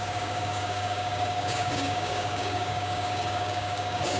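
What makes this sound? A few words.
hum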